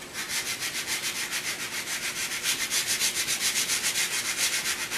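Fine 220-grit sandpaper rubbed by hand over a curved cherry drawer pull, a quick, even rhythm of back-and-forth scratchy strokes that begins about half a second in.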